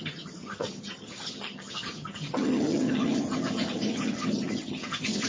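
Shiny green-screen fabric rustling and crinkling as it is smoothed out by hand over a tiled floor. About two and a half seconds in, a steady hum of several low pitches starts suddenly and stays, louder than the rustling.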